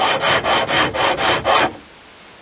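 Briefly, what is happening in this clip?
Machined aluminium bearing block rubbed by hand back and forth on sandpaper over a flat stone surface, sanding a face flat.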